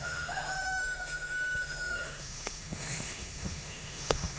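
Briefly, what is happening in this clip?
A rooster crowing faintly.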